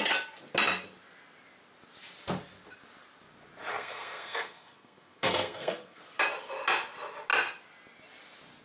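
Cookware clattering on a stainless-steel stovetop: metal pots and a plate knocked and set down in quick clusters of clanks at the start and again a little over halfway through, with a single knock in between.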